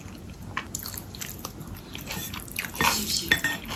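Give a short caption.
Wooden chopsticks and a wooden spoon tossing sauce-coated pasta in a ceramic bowl: faint scattered clicks and scrapes of wood on the bowl.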